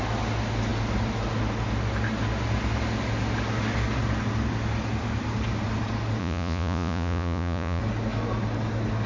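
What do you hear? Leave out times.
A steady low mechanical hum under a constant outdoor background noise, with no clear events.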